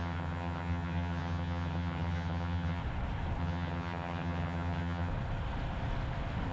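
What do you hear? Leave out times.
Steady road noise of a car driving along a city street: a continuous low rumble of tyres and wind that holds at an even level.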